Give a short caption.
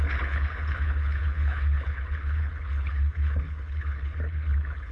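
Continuous rumble of wind buffeting the camera's microphone over a steady hiss of water rushing past a sailing catamaran's hull at speed, with occasional faint splashes.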